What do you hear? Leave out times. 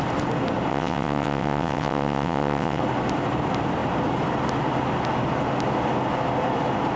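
KiHa 261 series diesel express railcar running at speed through a long tunnel, heard from inside the passenger car: a loud, steady rumble of wheels on rail, engine and tunnel-enclosed air, with a steady low hum running under it.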